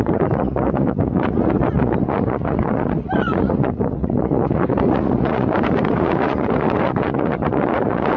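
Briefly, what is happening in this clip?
Wind buffeting the microphone, mixed with the indistinct chatter of a large group of people.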